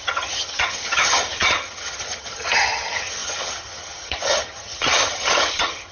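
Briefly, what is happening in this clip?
Irregular scraping and knocking of a chimney inspection camera and its push cable rubbing against the walls of a sooted metal stove flue as it is fed down.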